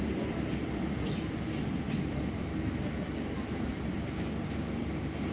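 Interior running noise of a Scomi/MTrans two-car rubber-tyred monorail train rolling into a station, heard from inside the car: a steady low rumble.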